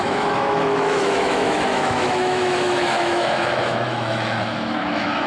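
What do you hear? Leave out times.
Several stock car engines running at racing speed as a pack laps the oval, their pitches rising and falling together.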